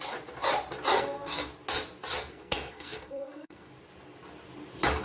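Steel spatula scraping and stirring thick, drying dal around a steel kadhai, about two or three strokes a second, then a pause and one louder clatter near the end. The water is being cooked off to leave the dal dry and crumbly.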